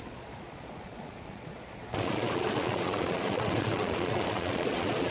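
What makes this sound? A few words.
waterfall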